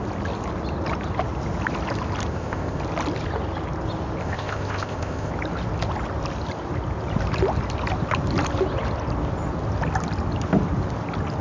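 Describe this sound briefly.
Kayak paddling on calm water.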